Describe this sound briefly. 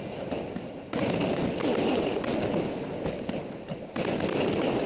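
Aerial fireworks display.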